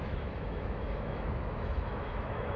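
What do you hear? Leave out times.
C-17 Globemaster III's four Pratt & Whitney F117 turbofans at takeoff power: a steady jet roar with a heavy low rumble as the transport climbs out.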